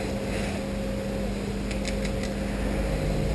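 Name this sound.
hair clipper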